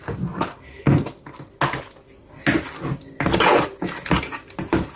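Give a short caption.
A plastic spoon scraping and knocking against a plastic mixing bowl as pieces of catfish are turned in a thick, wet seasoning paste. The result is irregular wet squelches, taps and scrapes.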